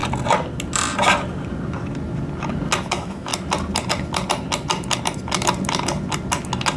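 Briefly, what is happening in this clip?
Screwdriver backing metal screws out of a plastic radio hood: rapid, dense clicking with a few louder spells.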